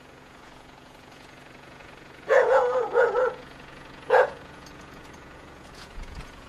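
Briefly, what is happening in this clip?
A dog barking.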